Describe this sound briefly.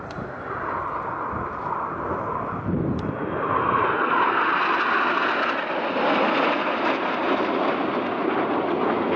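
Jet noise from a formation of Northrop F-5E Tiger II fighters with twin turbojets, passing overhead.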